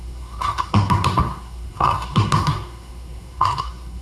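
Handling taps and knocks as a rubber ball and a 3D-printed plastic tube are moved against each other on a tabletop, in three short clusters of clicks.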